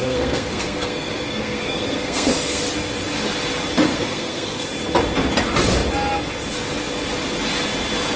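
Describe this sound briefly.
CP Bourg CMT 130 three-knife trimmer running.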